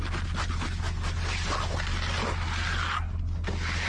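Hand float scraping and rubbing in repeated strokes across freshly poured wet concrete, floating the surface of the slab, over a steady low hum.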